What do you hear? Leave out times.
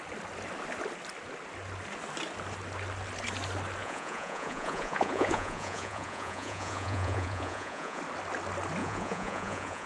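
Small river flowing: a steady rush of running water, with a low rumble that comes and goes.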